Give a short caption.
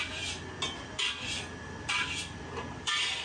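A metal ladle striking and scraping a wok in a quick, irregular run of clangs.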